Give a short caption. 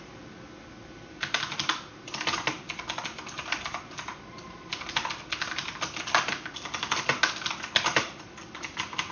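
Typing on a computer keyboard.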